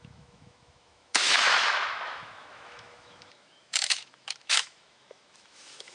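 A single shot from a Chiappa 1892 lever-action carbine about a second in: a sharp crack with a long echoing tail. A couple of seconds later comes a quick run of short metallic clacks as the lever is worked.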